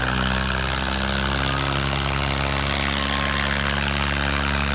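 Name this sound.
tractor engine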